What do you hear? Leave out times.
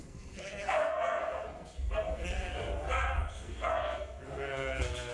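A flock of sheep and lambs bleating, many calls, some overlapping, with a low rumble underneath at times.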